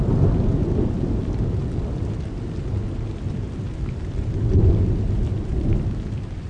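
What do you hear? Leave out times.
Steady rain falling.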